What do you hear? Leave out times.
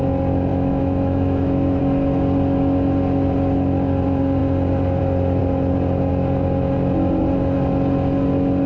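Holden HQ race car's straight-six engine at full throttle, heard onboard.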